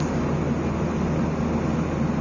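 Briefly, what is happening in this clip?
Airliner cabin noise.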